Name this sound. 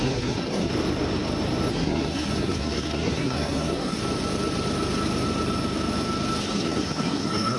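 freight train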